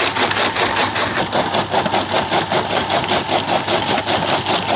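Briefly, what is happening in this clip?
Chaff cutter chopping green fodder stalks as they are fed in by hand.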